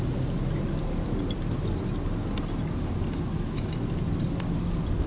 Maintenon, France - Barbecue
Doing a barbecue in the garden. The charcoal becomes red.
25 July 2016